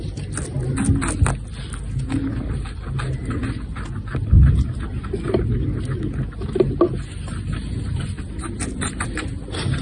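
A guinea pig biting and chewing red bell pepper: faint, irregular crunching clicks.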